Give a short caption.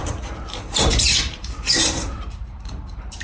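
Sprayed-on foam insulation being cut and dug out with a hand blade: irregular bursts of rasping, scraping strokes with short pauses between.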